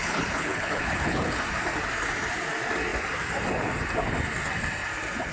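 Engine of a fencing rig's hydraulic power unit running steadily, a continuous mechanical rumble.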